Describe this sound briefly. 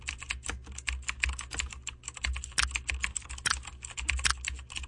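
Computer keyboard typing: a rapid, unbroken run of keystroke clicks with a steady low hum beneath.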